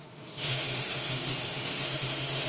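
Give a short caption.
Pancake frying in butter and oil in a pan.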